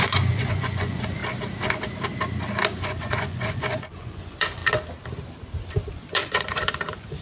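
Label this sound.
truck differential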